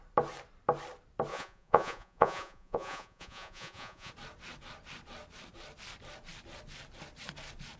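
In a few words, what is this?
pot sliding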